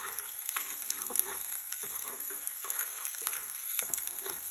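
Chopped onions sizzling in hot oil in a dark kadai while a metal spoon stirs and scrapes them around the pan in repeated strokes, about two a second. The onions are being browned and are nearly light brown, the base of a dal tadka.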